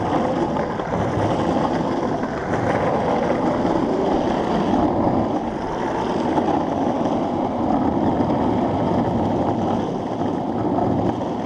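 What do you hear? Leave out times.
Longboard wheels rolling over rough asphalt: a steady rumble.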